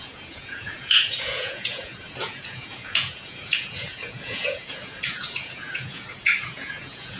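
Close-miked chewing of crispy fried food: faint, sharp crunches and mouth clicks at uneven intervals, about six of them, the loudest a little over half a second in.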